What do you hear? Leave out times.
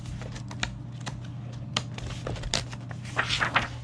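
Pages of a thick origami diagram book being turned by hand: several short paper swishes and rustles, with a steady low hum underneath.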